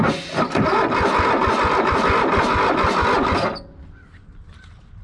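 The electric starter cranks the 23 hp Kohler V-twin of a zero-turn mower in a rhythmic churn. The engine has not caught, and the cranking stops abruptly a little under four seconds in.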